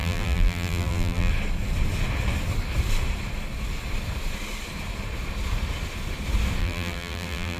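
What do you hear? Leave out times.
Wind buffeting the microphone in a heavy, uneven low rumble that dips and swells, over a steady hiss of water.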